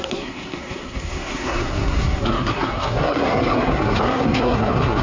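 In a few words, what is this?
mountain bike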